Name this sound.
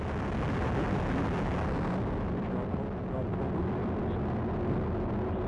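rocket engine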